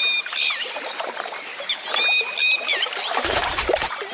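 High-pitched bird calls: clear whistled notes that hook downward at the end, coming in quick groups of two to four, over faint ticking. A short, louder knock comes near the end.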